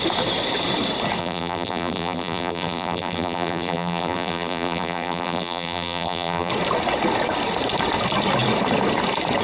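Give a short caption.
Underwater sound picked up inside a camera housing: a constant fizzing crackle.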